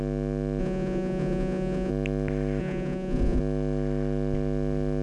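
Steady electrical mains hum on the recording, with a few faint clicks in the middle.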